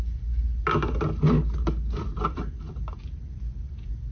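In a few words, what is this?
speaker handling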